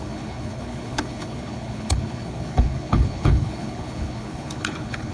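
Sharp metal clicks and knocks, about ten in all, the loudest bunched in the middle, as small steel parts of a Honda Pioneer 1000 sub-transmission are handled and fitted against the case during reassembly. A steady low hum runs underneath.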